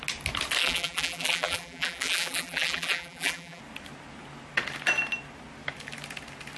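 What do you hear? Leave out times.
Plastic chocolate pouch crinkling as it is handled and opened.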